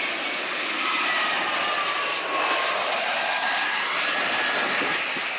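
Jet airliner passing close by, its engines roaring loudly with a whine that falls in pitch as it goes past.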